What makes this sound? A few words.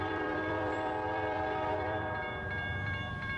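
train horn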